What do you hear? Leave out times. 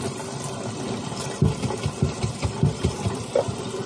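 Plastic incubator parts being hand-washed in a stainless steel sink: water sounds mixed with light clicks and knocks of the plastic pieces and scrubbing.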